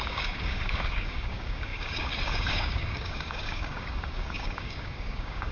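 Shallow sea water lapping and sloshing around a camera held at the surface, with scattered small splashes and drips and a steady low rumble on the microphone.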